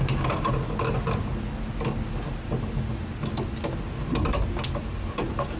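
Light, scattered clicks and ticks of wire strippers and stiff copper house wire being handled and bent at a wall box, with one louder knock about four seconds in.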